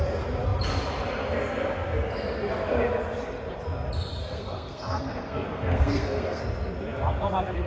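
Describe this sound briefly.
A basketball dribbled on a hardwood gym floor, with irregular low bounces, mixed with players' voices calling out, all echoing in a large hall.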